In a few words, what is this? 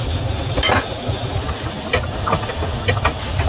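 whisk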